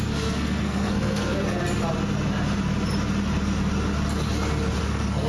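An engine running steadily, making a loud, unbroken low drone with some voices in the background.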